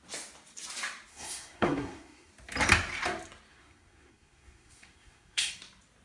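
Footsteps and household knocks, with a few soft knocks and two louder thumps about two and three seconds in, and another sharp knock near the end.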